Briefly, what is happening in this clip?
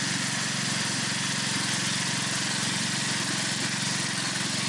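Modified riding lawn mower's small engine running steadily under throttle, stuck in a snowbank with its open differential unable to get traction.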